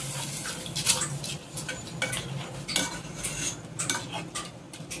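A black plastic spoon stirring vermicelli into milk in a non-stick pan, scraping and knocking lightly against the pan at irregular intervals.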